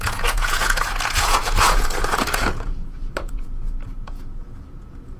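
Foil trading-card pack torn open and crinkled, a dense crackle lasting about two and a half seconds from just under half a second in, followed by a few faint clicks.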